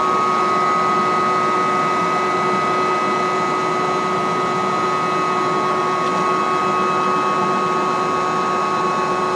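Vacuum running steadily with a high motor whine, used to suck honey bees off exposed comb.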